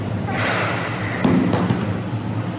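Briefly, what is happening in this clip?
Medicine ball thudding as it is thrown and caught.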